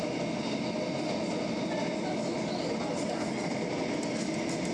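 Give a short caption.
Downtown Line metro train running at speed through a tunnel, heard from on board: a steady rumble of wheels on the rails with a faint steady hum over it.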